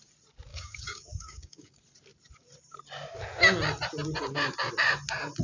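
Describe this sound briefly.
Farm animals calling.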